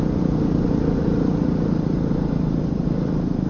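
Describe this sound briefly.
Suzuki Smash motorcycle's single-cylinder four-stroke engine running at a steady speed while being ridden, a low, even drone that does not change.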